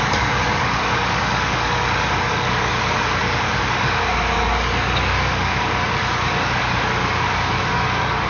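John Deere 8260R tractor's 9.0-litre six-cylinder PowerTech diesel running steadily as the tractor drives across the yard, with a slight swell in the low engine sound about halfway through.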